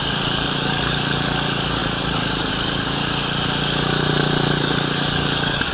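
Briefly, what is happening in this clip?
Enduro motorcycle engine running as the bike rides along, with steady wind rush on the helmet camera.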